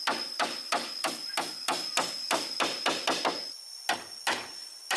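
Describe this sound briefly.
Hammer driving nails into split bamboo slats.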